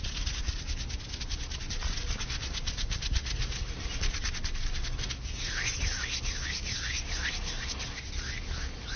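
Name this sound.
hands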